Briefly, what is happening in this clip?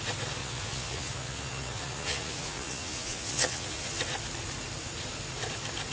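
Steady low rumble of outdoor background noise, with a few faint clicks scattered through it.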